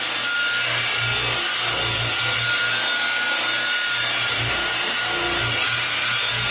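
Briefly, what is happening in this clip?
Electric rotary polisher running steadily with a foam buffing pad pressed against a car door's painted panel, a steady motor whine over the rubbing of the pad on the paint.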